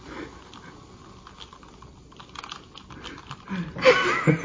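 Freshly poured carbonated soda fizzing over ice in a glass held close to the microphone: a faint, irregular crackle of small bubble pops. Near the end a person's voice comes in, much louder.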